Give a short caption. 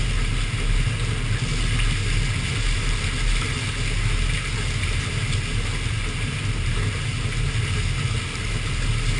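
Rainstorm: steady rain falling, with a low rumble of wind on the microphone and a few faint ticks of drops striking close by.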